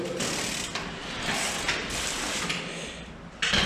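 Bicycle freewheel hub clicking as a bike rolls, a fast steady ratcheting, with a sudden louder clatter near the end.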